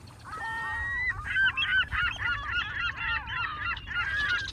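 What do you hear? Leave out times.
A flock of geese honking.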